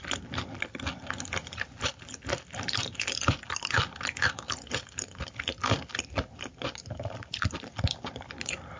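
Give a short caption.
Close-up wet chewing of raw silver pomfret sashimi.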